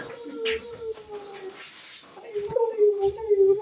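A drawn-out, wavering whine, in two long stretches with a short break in the middle.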